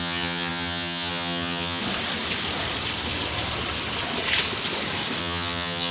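Steady, even outdoor background hiss with a couple of faint clicks.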